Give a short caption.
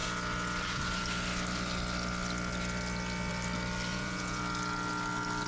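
Steady electric hum of a pump, with water pouring and bubbling in the fish tub.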